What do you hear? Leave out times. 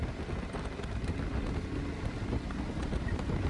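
Can-Am Maverick X3 side-by-side driving along a road, its engine running under heavy wind noise on the open cab's microphone.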